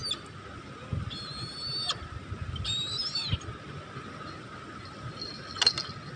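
Brahminy kite giving three short, high calls over a steady insect drone. About five and a half seconds in there is a single sharp knock as the kite lands on its wooden perch.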